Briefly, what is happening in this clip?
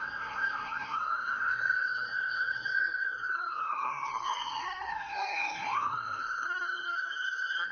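Ambulance siren sounding on an emergency (Code 3) run.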